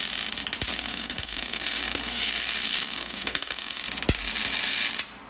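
MIG welder arc giving a steady crackling hiss as a bead is laid on a steel patch panel in a car frame rail. It cuts off suddenly near the end.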